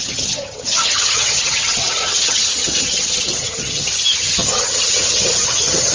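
Garden hose spraying water onto a motorcycle, a steady hiss of water jetting from the hose end and splashing off the bike as the kerosene-loosened dirt is rinsed away. The spray starts about half a second in.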